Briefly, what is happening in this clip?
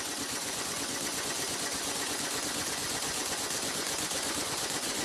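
Impact wrench hammering on the yoke nut of a truck's power divider input shaft through a chrome socket, failing to break the tight nut loose.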